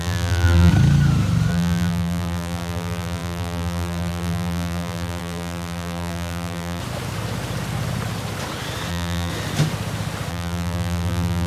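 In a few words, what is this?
engine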